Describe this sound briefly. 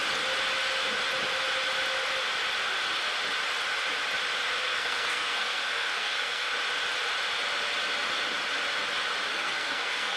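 Loud, steady cabin noise of a Boeing 737 in flight heard from a window seat over the wing: the rush of air and the jet engines.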